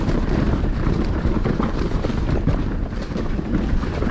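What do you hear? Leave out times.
Wind rushing over a chest-mounted action camera, with the tyres and frame of a Commencal Meta SX V4 enduro mountain bike rattling and knocking over a leaf-covered dirt trail during a fast descent.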